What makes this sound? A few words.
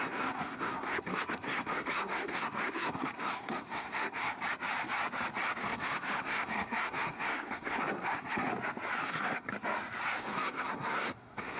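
air freshener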